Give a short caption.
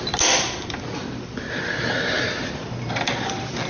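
Sharp metallic clicks of an M-type bobbin case being fitted into the hook of an industrial sewing machine.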